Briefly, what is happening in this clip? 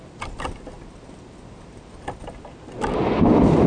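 Thunder.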